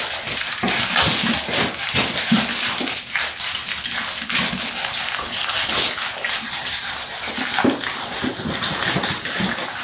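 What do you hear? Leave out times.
Setter puppies eating a wet weaning meal from a metal feeding pan: busy lapping and chewing with many small clicks and taps against the metal, and a few louder knocks.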